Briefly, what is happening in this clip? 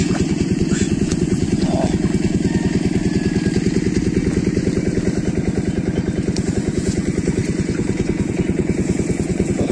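A small engine running steadily at an even, rapid beat, unchanging in speed, with a few brief faint higher sounds on top.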